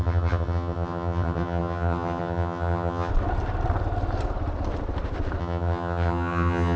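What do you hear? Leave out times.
Motorcycle engine running at low revs on a steep rocky descent, with occasional knocks from the rough ground.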